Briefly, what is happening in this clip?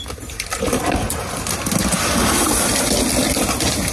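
Elephants browsing in dry grass and bush: quiet, irregular rustling, crackling and snapping of twigs and leaves as they pull and strip vegetation and chew.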